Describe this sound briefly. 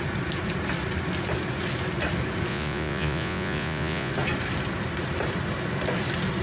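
Fried rice with egg, pork and shrimp sizzling steadily in a nonstick frying pan as it is stirred and tossed with a spatula.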